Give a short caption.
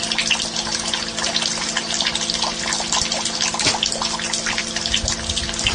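Steady sound of running, trickling water with a constant low hum beneath it.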